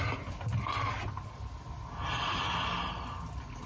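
A man's faint, soft breath out, like a quiet sigh, lasting about a second and a half from about two seconds in, with a small click shortly before.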